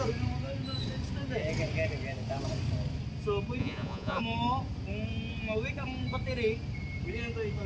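People talking, over a steady low rumble.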